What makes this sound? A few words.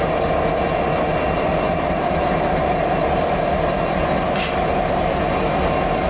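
diesel locomotive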